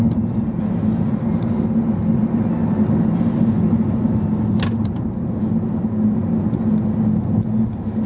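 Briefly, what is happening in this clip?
Steady rumble of a car being driven: engine and tyre noise with a constant low drone, and a few faint ticks.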